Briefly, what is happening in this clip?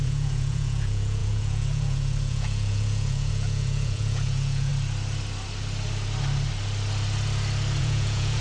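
1982 Volkswagen Rabbit pickup (Caddy) engine idling steadily during its warm-up after a cold start.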